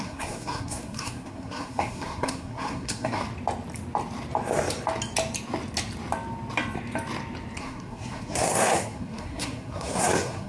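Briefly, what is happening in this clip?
Spoons and chopsticks clinking and scraping against stainless-steel bowls, with chewing, as people eat bibimbap and noodles.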